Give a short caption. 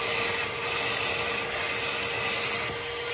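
Shop vacuum running with a steady whine while its hose nozzle is worked over the cylinder bores and valve ports of a flathead V8 block, sucking out debris. Repeated louder bursts of rushing and scraping come as the nozzle rubs on the block and draws debris in.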